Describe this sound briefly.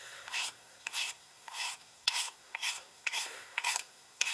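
Hand file rasping across the edge of a knife handle scale in short, regular strokes.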